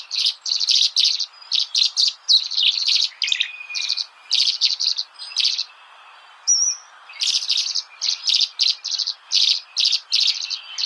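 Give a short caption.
Birds chirping.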